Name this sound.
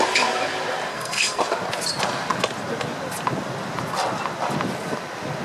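tennis ball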